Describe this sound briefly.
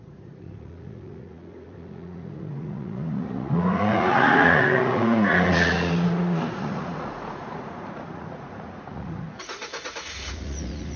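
2013 Ford F-150's 3.5 L twin-turbo EcoBoost V6 exhaust, with a resonator delete and an electric exhaust cutout. It first accelerates past with the cutout open.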